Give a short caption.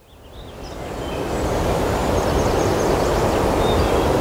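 Silence.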